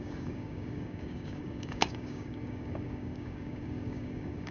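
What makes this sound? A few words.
snap fastener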